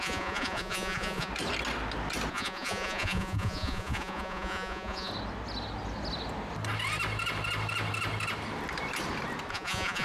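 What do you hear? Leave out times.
A scooter engine being cranked over again and again in rapid, pulsing bursts, with a low engine note coming and going between tries: it will not keep running, a hard-starting scooter.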